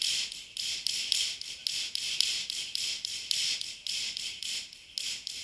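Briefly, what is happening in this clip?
A gym interval timer beeps a countdown: two short beeps.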